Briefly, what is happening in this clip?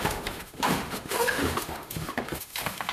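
Irregular clicks, knocks and scrapes of hand tools and plastic parts as screws are taken out of a car's radiator fan shroud.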